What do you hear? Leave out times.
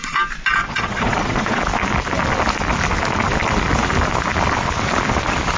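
A few clinks and knocks from a small metal cooking pot.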